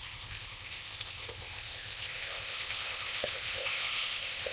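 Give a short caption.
Marinated chicken pieces frying in hot oil: a steady sizzle with a few light clicks.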